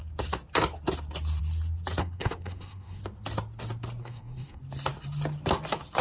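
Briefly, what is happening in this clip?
A tarot deck being shuffled and handled by hand: a run of irregular light card clicks and slaps.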